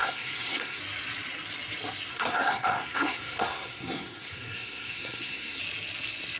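Garlic and hot pepper sauce sizzling in a metal pan while a metal spoon stirs it, scraping and clinking against the pan, with two sharp clinks around the middle. The sizzle cuts off near the end.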